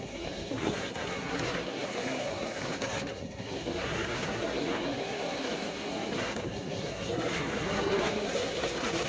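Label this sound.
wind noise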